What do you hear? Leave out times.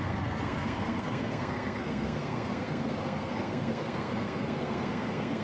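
Passenger train of coaches passing close by, a loud, steady rumble and rush of wheels running on the rails.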